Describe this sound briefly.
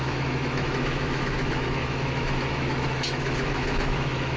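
Kubota M8540 Narrow tractor's diesel engine running steadily under load while driving a flail mulcher through grass, heard from inside the cab as a constant low drone with a wash of mechanical noise.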